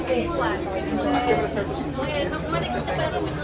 Pinhão, Estacao, Portugal - Estacao ferroviaria do Pinaho
Estacao ferroviaria do Pinhao, Portugal. Mapa Sonoro do rio Douro. Pinhao railway station. Douro, Portugal. Douro River Sound Map
20 July, 11:30